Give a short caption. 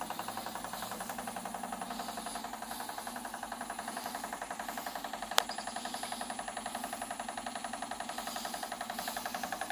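Whole-body vibration plate exercise machine running with a steady, fast buzzing rattle.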